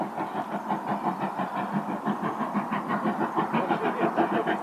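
Steam locomotive exhaust chuffing in a rapid, even rhythm, growing louder as the train approaches.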